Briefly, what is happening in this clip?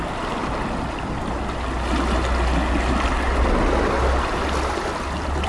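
Sea water washing over a shingle beach.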